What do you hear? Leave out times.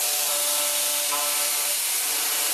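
Vertical machining center milling a metal mold, first roughing with a 32 mm cutter at 1,440 rpm.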